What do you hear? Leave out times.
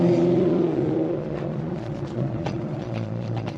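A motor vehicle's engine running, a steady low hum that drifts slightly in pitch.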